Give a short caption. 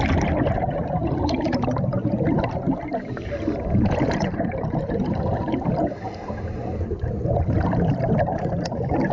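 Scuba diver's exhaled air bubbling out of the regulator and rushing up past the camera underwater, in long loud surges with short breaks between breaths.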